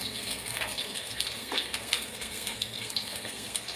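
Chicken seekh kebabs sizzling and crackling in hot oil in a frying pan, with a few light clicks as a metal spoon turns them over.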